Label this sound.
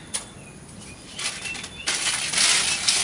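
rustling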